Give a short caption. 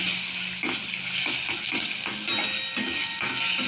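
Chopped onion frying in hot oil with mustard seeds in a steel kadhai.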